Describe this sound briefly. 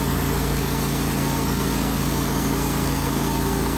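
Wood-Mizer LT15 portable band sawmill running steadily, its air-cooled gas engine driving the band blade as the saw head is cranked through a pine log.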